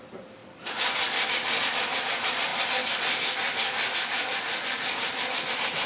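Sandpaper rubbed by hand on the wooden rocking chair's arm and leg in rapid, even back-and-forth strokes, starting about half a second in. It is the final stage of sanding, before steel wool and oil.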